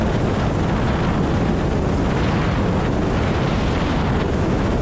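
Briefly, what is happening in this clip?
Heavy wind noise buffeting a helmet-mounted microphone on an electric motorcycle at highway speed, mixed with tyre and road noise and no engine note. The steady noise swells briefly into a higher hiss a few times.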